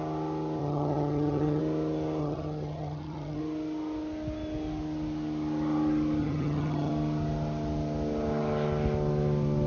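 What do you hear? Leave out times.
Light propeller aircraft flying overhead.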